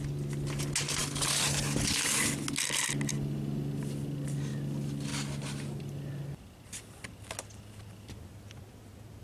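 Rustling and scraping right at the microphone, the loudest of it between about one and three and a half seconds in, as cloth and a tape measure are handled against it. A steady low hum sits underneath and cuts off about six and a half seconds in, leaving a few light clicks.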